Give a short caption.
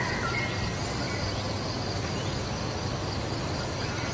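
Dawn chorus: scattered bird calls and chirps over a steady, high, pulsing insect trill.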